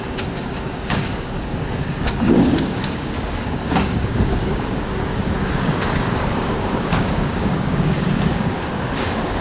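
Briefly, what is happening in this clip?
Tram's steel wheels rolling slowly over temporary rails laid on wooden blocks, used for moving the car between a trailer and the track. Three heavy clunks and several lighter knocks and sharp metallic clicks ring out as the wheels cross the rail joints, over a steady hum.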